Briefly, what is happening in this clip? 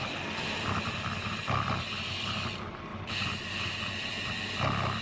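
Wind rushing over a bike-mounted camera's microphone, with tyre noise from a road bike rolling on concrete pavement.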